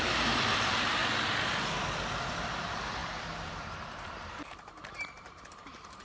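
City bus driving off close by, its engine and tyre noise loud at first and fading over the next few seconds. About four and a half seconds in, the sound switches to quieter station-platform background with a train in the distance.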